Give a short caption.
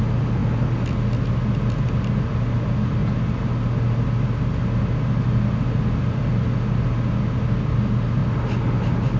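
Steady low engine drone.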